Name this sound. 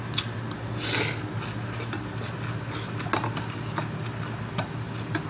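cutlery on bowl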